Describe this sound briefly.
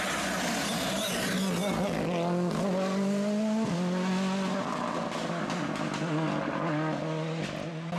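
Rally cars driven flat out, one after another. Their engines rev high and climb in pitch through the gears, drop back at each gear change, and tyres squeal.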